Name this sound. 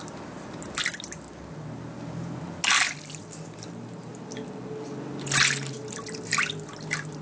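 water splashing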